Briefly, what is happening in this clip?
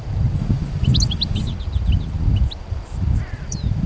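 Small finches chirping.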